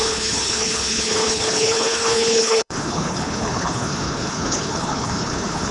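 A ship's deck machinery hum with a steady droning tone, its pitch rising slightly near the end, from the ferry's mooring winch. After a sudden break about three seconds in, a steady rush of wind and ship engine noise.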